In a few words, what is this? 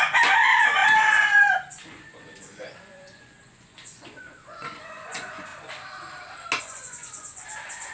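rooster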